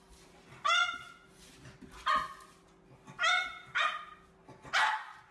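French bulldog barking five times, short high barks about a second apart, the fourth coming quickly after the third.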